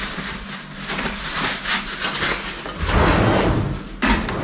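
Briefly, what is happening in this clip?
A paper towel rustling and crumpling as hands are wiped dry, with scattered handling clicks.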